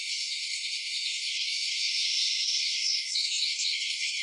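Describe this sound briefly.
Small birds chirping and trilling, a continuous mix of varied short calls and rapid trills.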